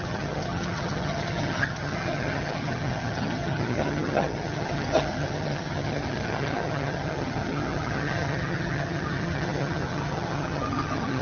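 Steady wash of running water and water-park din with indistinct voices, broken by a few sharp knocks of the phone being handled.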